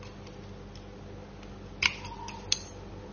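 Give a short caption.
Light metallic clicks and taps as a thin metal tool works among the steel planetary gears inside the plastic gearbox housing of an Ingco cordless drill. The clicks are scattered singly.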